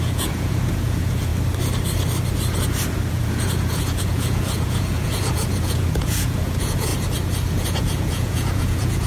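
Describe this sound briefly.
Broad-nib TWSBI Go fountain pen faintly scratching across journal paper while writing a line of handwriting, with a steady low hum underneath.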